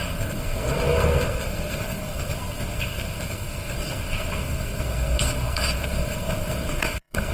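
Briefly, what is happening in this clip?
Small metal clicks and taps as boring-bar tooling is handled and set against the cylinder boring machine's steel table.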